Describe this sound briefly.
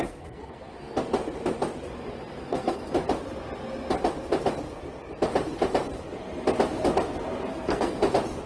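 Tobu Tojo Line electric commuter train passing a level crossing.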